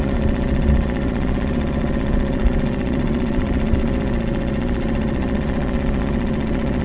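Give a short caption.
Suzuki DF 2.5 single-cylinder four-stroke outboard running at a steady idle in neutral shortly after starting, its pitch even throughout.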